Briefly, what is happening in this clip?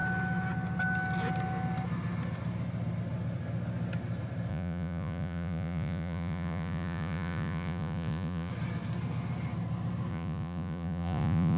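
Keys jangling and clicking at the ignition.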